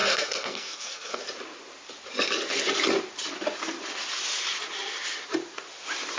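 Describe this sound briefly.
Hands handling a boxed tarot deck and a cardboard mailing box on a wooden table.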